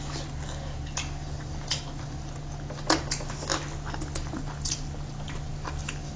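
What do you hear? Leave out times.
People eating a meal of momo and barbecued meat: chewing, with scattered sharp clinks of tableware. A steady low hum runs underneath.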